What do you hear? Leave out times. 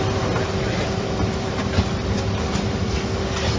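Steady cabin hum inside a CRJ-700 regional jet during boarding.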